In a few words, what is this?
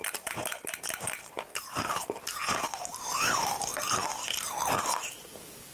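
glass bottles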